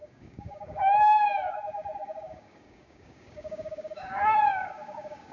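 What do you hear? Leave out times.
Owl calls in the woods at night.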